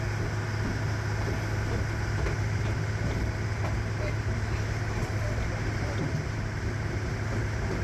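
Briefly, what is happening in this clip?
Diesel locomotive engine running while the train rolls along.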